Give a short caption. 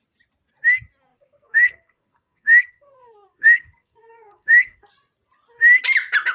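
Grey francolin (dakhni teetar) calling.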